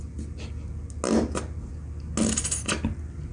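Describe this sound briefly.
A plastic squeeze bottle of sauce being squeezed upside down, sputtering and squirting in short bursts, with a few sharp plastic clicks.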